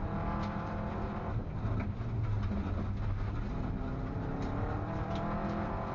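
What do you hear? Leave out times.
Rally car's engine heard from inside the cabin, its revs climbing and dropping again and again through gear changes. Gravel knocks against the car every so often.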